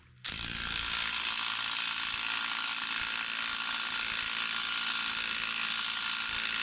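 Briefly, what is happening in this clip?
Cordless DeWalt impact wrench hammering continuously on the long bolt of a bolt-and-washer press, drawing a new rear hub bearing into its knuckle.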